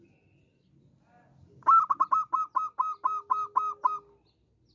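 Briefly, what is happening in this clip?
Zebra dove (perkutut) calling.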